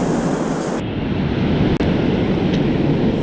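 Ocean surf breaking on a beach, a steady rush mixed with wind noise on the microphone.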